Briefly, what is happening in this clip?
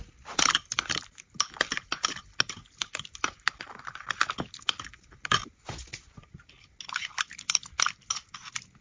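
Metal spoon stirring a marinade of chopped lemongrass in a ceramic bowl, clinking and scraping against the bowl in quick, irregular taps.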